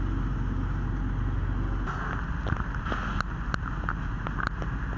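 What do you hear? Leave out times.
Fire apparatus engine and pump running with a steady low drone under a hiss of water spray from a hose stream.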